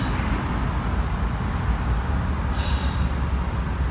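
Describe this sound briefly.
Crickets trilling steadily at one high pitch over a low steady rumble, with three short scuffles as the iguana is handled and pulled free.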